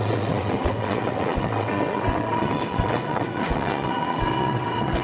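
Meitetsu Mikawa Line electric train running on the track, its wheels clacking over rail joints about every 0.7 seconds over a steady hum.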